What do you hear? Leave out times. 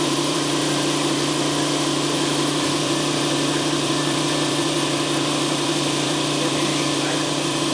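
Industrial vacuum press running mid-cycle: a steady, unchanging machine hum with a constant low drone.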